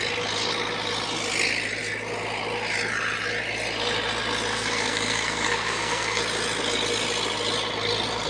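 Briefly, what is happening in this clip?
Diesel engine of a small Komatsu D20P crawler bulldozer running steadily under load while pushing soil.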